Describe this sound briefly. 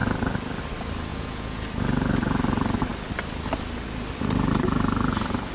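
Tabby mother cat purring while her newborn kittens nurse.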